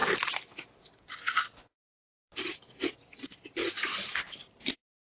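Crunchy spicy chips being bitten and chewed close to the microphone, with crinkling of the plastic chip bag as a hand reaches in. It comes in short crackly bursts that drop out to silence twice for about half a second.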